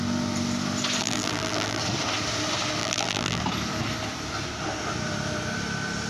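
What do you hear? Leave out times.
Kobelco SK75 excavator's diesel engine running steadily under load while digging a trench, with occasional knocks of the bucket in soil and stones.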